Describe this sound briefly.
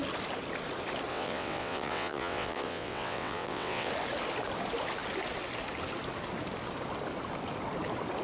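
Small waves lapping and sloshing against a rocky shore, a steady watery wash that swells now and then.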